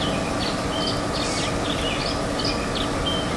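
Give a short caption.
Steady industrial machinery hum with several fixed tones, from the plant beside the river, with birds chirping over it again and again.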